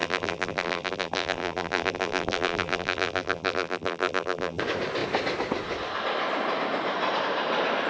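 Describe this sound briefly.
Narrow-gauge steam train rolling along, heard from a riding coach: a continuous rumble with a clatter of wheels on the rails.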